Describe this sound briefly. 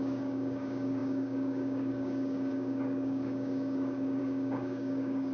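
Washing machine on its spin cycle: a steady motor hum with a constant whine that holds the same pitch and level.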